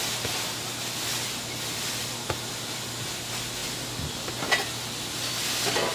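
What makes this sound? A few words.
kitchen ambience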